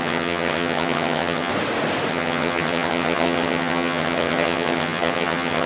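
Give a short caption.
Heavy rain falling steadily: a dense, even hiss of many drops.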